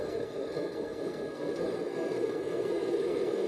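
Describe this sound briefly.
Diesel engine sound from the scale RC Mercedes-Benz Arocs dump truck's sound unit, idling with an even pulse.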